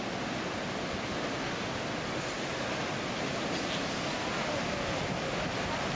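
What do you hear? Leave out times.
Heavy ocean surf: large waves breaking and whitewater washing in, a loud, steady wash of noise.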